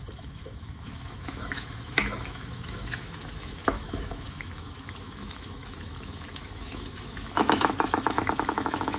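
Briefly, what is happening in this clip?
Thick chili-tomato curry sauce bubbling in a frying pan as it comes to a boil.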